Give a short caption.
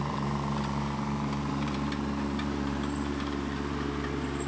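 Tracked mini skid steer's engine running steadily, driving an S14 stump grinder attachment whose cutting wheel spins free above the stump.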